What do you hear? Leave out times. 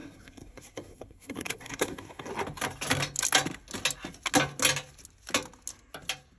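Irregular clinks and knocks of hand work on the metal casing of a Toyota Auris hybrid battery pack, tools and parts clattering against the metal.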